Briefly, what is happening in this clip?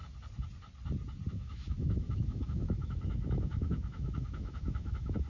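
German shepherd panting quickly and steadily with its mouth open.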